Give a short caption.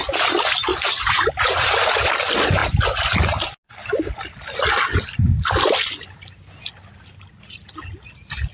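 Splashing and sloshing in shallow muddy floodwater as a pair of yoked bullocks wade into a flooded paddy field to be washed.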